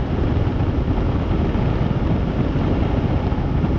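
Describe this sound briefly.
Helicopter in steady flight: a loud, unchanging drone of rotor and engine noise, heaviest in the low range.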